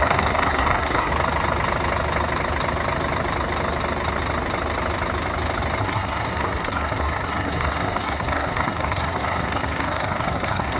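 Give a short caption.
Scania 114C 340's 11-litre inline-six diesel idling steadily.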